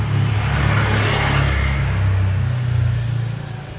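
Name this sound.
cat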